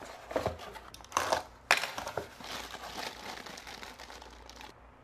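Clear plastic bag crinkling and rustling as a boxed figure in it is pulled out and handled. There is a sharp, loud rustle about one and a half seconds in, and the crinkling cuts off suddenly about four and a half seconds in.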